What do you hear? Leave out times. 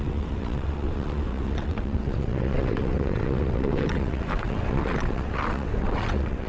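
Wind buffeting the microphone, a heavy low rumble.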